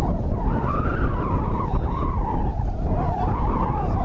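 Heavy wind rumble buffeting the microphone, with distant voices shouting across the field on wavering held pitches.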